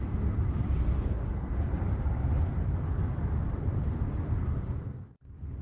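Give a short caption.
Steady low outdoor rumble of town street background noise.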